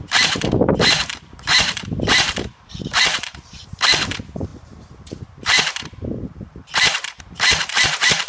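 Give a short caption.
Electric airsoft gun firing single shots on semi-automatic, each a sharp snap.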